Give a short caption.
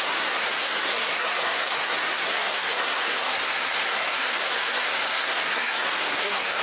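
Steady rushing hiss of a tall indoor waterfall, with water falling in thin streams down a cylindrical wall.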